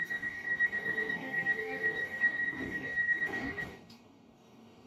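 Elizabeth line Class 345 train's door-closing warning, a high-pitched pulsing tone that sounds for about four seconds while the sliding doors shut. It ends with a few knocks as the doors close, then a quieter hum.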